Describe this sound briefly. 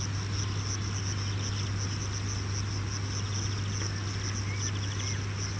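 Crickets singing, a faint continuous high pulsing trill, over a steady low hum.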